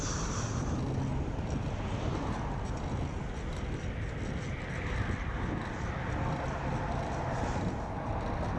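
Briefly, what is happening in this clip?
Steady wind noise on the microphone of a moving bicycle, with cars passing on the road alongside.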